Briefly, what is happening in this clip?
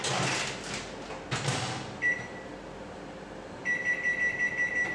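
Microwave oven being loaded and started.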